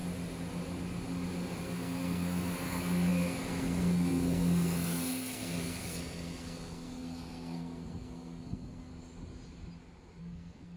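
Chiltern Railways Class 168 diesel multiple unit pulling out, its underfloor diesel engines giving a steady low drone that fades from about halfway through as the train draws away.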